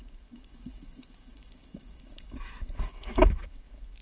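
Underwater sound from a GoPro in its housing on a reef: a steady low rumble with faint scattered ticks, the ticking of reef life. From about two and a half seconds in, a louder rush of moving water and camera-mount handling noise builds, loudest about half a second before the end.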